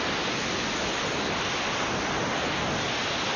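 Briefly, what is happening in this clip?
Steady rush of freefall wind buffeting a helmet-mounted camera's microphone, an even roar with no breaks.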